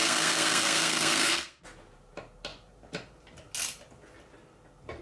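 Cordless impact wrench running steadily on a 10 mm bolt inside a Ford E4OD transmission's bellhousing, then cutting off about one and a half seconds in; the socket is not biting fully onto the bolt. Light metallic clicks of parts and tools being handled follow, with one brief sharper clatter near the end.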